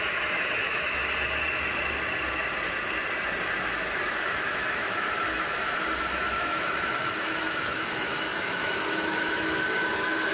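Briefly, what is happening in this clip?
Supermax YC-1-1/2VS vertical milling machine's spindle motor switched on and running steadily, with a whine from the variable-speed head.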